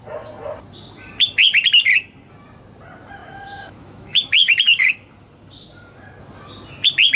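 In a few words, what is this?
bulbul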